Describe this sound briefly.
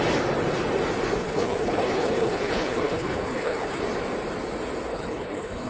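Airbus A380 airliner's four turbofan engines on landing approach, a steady jet noise that slowly fades as the aircraft passes and moves away.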